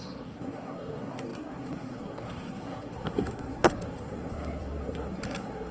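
Open-air crowd ambience: a low murmur of distant voices with a sharp click about four seconds in.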